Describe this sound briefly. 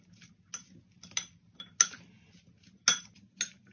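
Metal spoon stirring chopped fruit in a glass bowl, tapping and clinking against the glass.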